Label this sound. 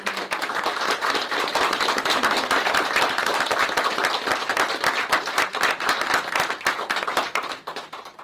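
applause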